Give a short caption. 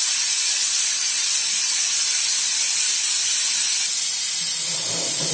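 Pressure cooker venting steam through its lifted whistle weight, a loud, steady hiss: the remaining pressure being released by hand after the dal has cooked through its whistles, before the lid is opened.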